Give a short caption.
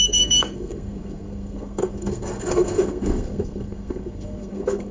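A handheld pet microchip scanner gives a quick run of about four short high beeps, the sign that it has read an FDX-B microchip. Scattered handling rustles and clicks follow.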